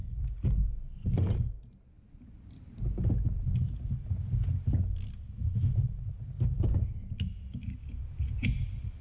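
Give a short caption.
Hand ratchet wrench clicking in short strokes as the bolts of a Bobcat skid steer cooling-fan angle-drive gearbox are tightened, with knocks of metal on metal over a heavy low rumble.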